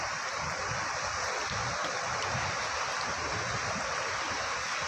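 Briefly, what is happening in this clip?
Ocean surf breaking on a rocky shore and washing over the rock shelf: a steady, even rush of water.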